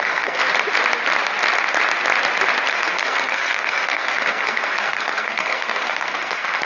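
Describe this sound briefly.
Large audience applauding.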